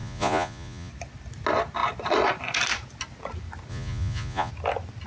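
Plastic screw-top lid being twisted open on a clear plastic cookie jar: a scattered series of irregular clicks, knocks and scrapes from the lid and jar being handled.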